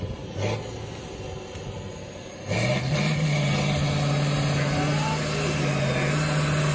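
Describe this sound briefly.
Tatra off-road truck's air-cooled diesel engine working under load through a mud hollow.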